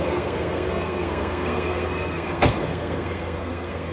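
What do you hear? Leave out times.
Hong Kong double-decker tram running, heard from on board: a steady low hum and rumble of the motors and wheels on the rails.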